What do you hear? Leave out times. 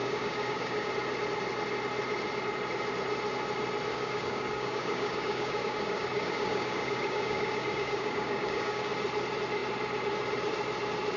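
Metal lathe running, taking a facing cut across a cast aluminium disc: a steady machine sound with several constant tones from the lathe's drive.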